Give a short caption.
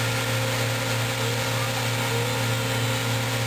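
John Deere C670 combine harvester working through a rapeseed crop: engine and threshing machinery running steadily with a constant low hum and several steady whining tones.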